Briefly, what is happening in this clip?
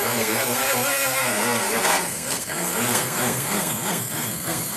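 A small handheld air-powered sanding tool running against the bare steel underside of a 1964 Ford Falcon trunk lid, stripping old paint and primer.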